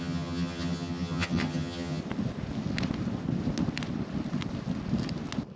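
Small campfire of dry twigs and sticks burning in a stone fire ring, crackling with irregular sharp pops, the two loudest about two and a half and three and a half seconds in, over a low steady rushing noise. It cuts off abruptly near the end.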